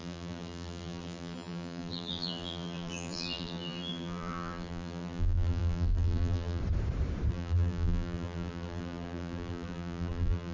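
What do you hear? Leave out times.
Birds chirping now and then over a steady outdoor hiss, in short high calls spread through the stretch.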